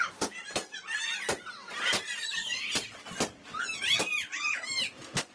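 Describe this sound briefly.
Rubber balloons being burst one after another: about ten sharp pops at uneven intervals, mixed with children's high-pitched squeals and shrieks.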